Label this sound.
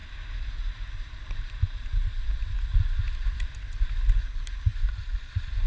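skis on snow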